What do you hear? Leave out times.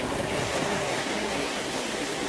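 Ocean waves breaking: a steady, even rush of white water that does not let up.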